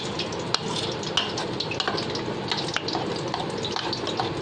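A spoon stirring a thick batter of gram flour, rice flour and maida in a bowl. It makes a steady wet swishing with many small scattered clicks.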